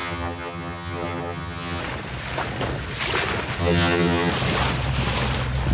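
Wind buffeting the microphone over water rushing past the hull of a sailing dinghy under way, with louder rumbling gusts about three and a half seconds in and again near the end.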